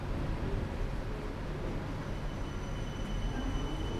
Willy-Brandt-Platz, Erfurt, Germany - Erfurt tram station ambience
Prominent onset, glides of tram wheels, people.
Recording gear: Zoom F4 field recorder.